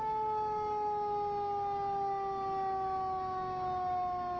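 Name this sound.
siren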